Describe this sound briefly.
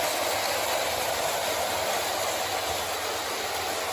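O-gauge clockwork tinplate locomotive and coaches running on tinplate track: a steady whirring and rattling of the spring motor and wheels.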